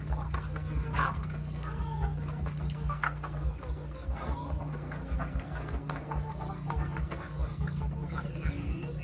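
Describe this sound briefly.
A flock of chickens clucking while feeding.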